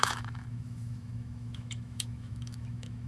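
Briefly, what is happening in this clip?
Scattered light clicks and taps of small hard objects being handled.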